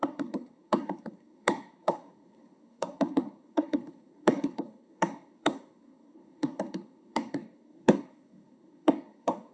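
A series of sharp taps or knocks at uneven spacing, about two a second and sometimes in quick clusters, over a faint steady hum.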